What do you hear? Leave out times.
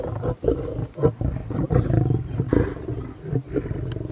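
Lions growling at a kudu kill: a low, rough, pulsing growl with short sharp sounds scattered through it.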